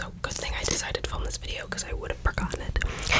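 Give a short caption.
Close-up ASMR handling of a mascara tube: the tube is turned in the fingers and the wand pulled out and worked near the microphone, giving a run of small clicks, taps and scratchy brushing.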